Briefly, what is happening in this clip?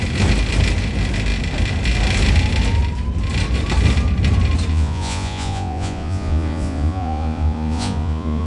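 Cabin sound of a MUV tram running on its rails.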